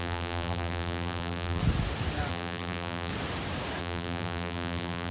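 Waterfall with a steady rushing roar of falling water, with faint voices in the background and a brief low bump about two seconds in.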